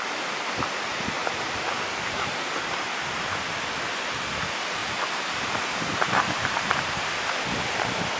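Steady wind noise outdoors, with faint irregular footsteps on a gravel forest road.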